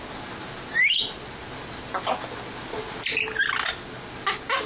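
Congo African grey parrot whistling and clicking: a loud rising whistle about a second in, then a cluster of short whistles and chirps and a quick run of sharp clicks near the end.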